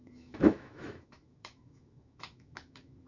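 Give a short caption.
Bubbles of silicone pop-it fidget toys being pressed in by a child's fingers.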